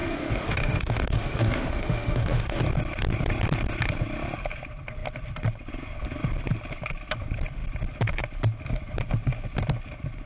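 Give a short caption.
Off-road dirt bike engine running as it rides a rough rocky single-track trail, heard from a camera mounted on the bike, with frequent knocks and rattles from the bike hitting rocks.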